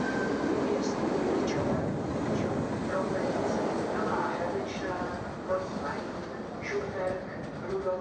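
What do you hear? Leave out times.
ČD Class 471 CityElefant double-deck electric multiple unit running past close by as it pulls out of the station.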